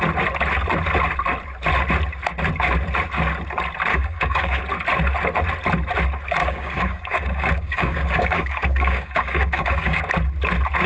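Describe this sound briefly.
Water rushing and splashing against the hull of an Optimist dinghy under sail, over a steady low rumble of wind buffeting the hull-mounted GoPro's microphone.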